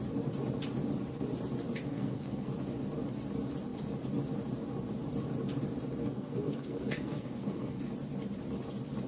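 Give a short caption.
Logs burning in a fireplace: a steady low rumble of fire with frequent sharp crackles and pops, a few louder snaps scattered through.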